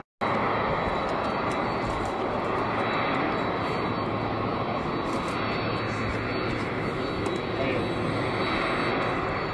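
Boeing 777-300ER's GE90 turbofan engines running as the airliner taxis: a loud, even jet rush with a faint high whine. It cuts in abruptly after a split-second gap at the very start.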